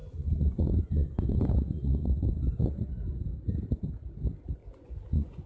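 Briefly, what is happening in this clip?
Birds calling in short, repeated, harsh calls over a low rumble of wind on the microphone.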